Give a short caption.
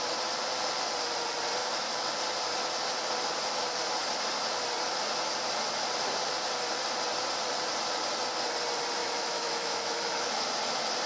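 A 2005 Mazda 6's 3.0-litre V6 engine idling steadily.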